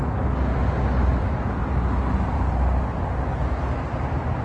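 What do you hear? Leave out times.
A steady low mechanical hum with a rumble, like a running motor or nearby traffic.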